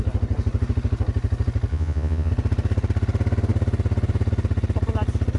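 Quad bike engine running at low revs, a steady, even chugging of about ten beats a second.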